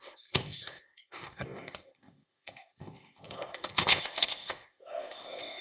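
Screwdriver working inside a door lock's broken-out cylinder, making irregular metal clicks, knocks and scrapes as it turns the lock mechanism. There is a sharp knock about half a second in and a dense run of loud clicks about four seconds in, then a smoother, continuous scraping sound near the end.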